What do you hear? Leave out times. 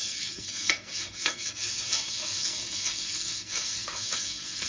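Dish brush scrubbing a non-stick frying pan: a faint, steady scratchy hiss of bristles rubbing the pan's surface, with a few light knocks.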